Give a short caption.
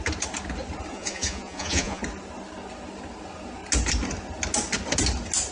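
Hard plastic clicking and tapping as a car stereo head unit and its trim ring are pressed into the dash opening: scattered light clicks.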